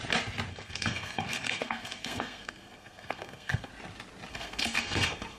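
A plastic scoop and a packet of powdered mug cake mix being handled while scooping: a string of sharp clicks and light rustling.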